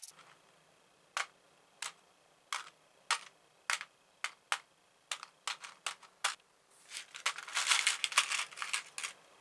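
Steel drill bit tapping among loose steel paperclips and pushpins in a clear plastic box: about a dozen separate light clicks, then a busier rattle of clips for about two seconds near the end. The bit is being tested for leftover magnetism after demagnetizing.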